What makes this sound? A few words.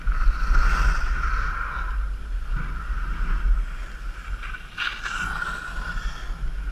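skiing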